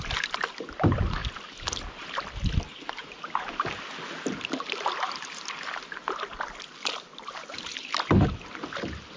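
Kayak paddling: water splashing and dripping from paddle strokes, with a few dull thumps, the loudest about eight seconds in.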